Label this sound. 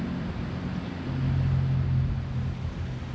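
traffic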